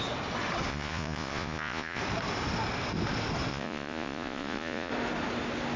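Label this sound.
traffic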